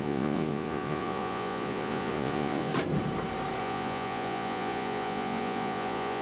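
Bridgeport Romi CNC lathe running, a steady machine hum with a few held tones. One sharp clack comes about three seconds in as the control-actuated tailstock quill moves.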